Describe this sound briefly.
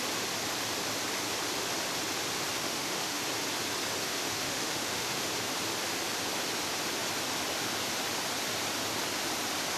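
Small waterfall cascading over rock ledges.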